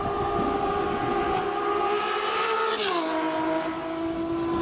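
Inline-six motorcycle engine at high revs, a steady high-pitched howl as it approaches. Its pitch drops quickly about three seconds in as it passes, then holds at the lower note.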